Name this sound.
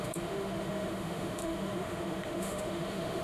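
toy bricks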